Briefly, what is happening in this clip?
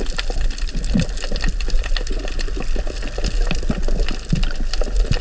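Underwater sound of the sea picked up by a snorkeller's camera: a steady muffled rush of water with a low rumble and many scattered small clicks and crackles.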